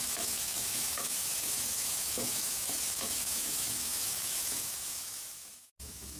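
Chopped onion and green chillies sizzling in oil in a non-stick pan, with a flat spatula stirring and scraping the pan a few times. Near the end the sizzle fades and cuts off abruptly, then comes back fainter.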